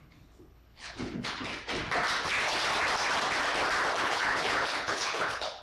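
Audience applauding: scattered claps start about half a second in, swell into full steady applause, and die away near the end.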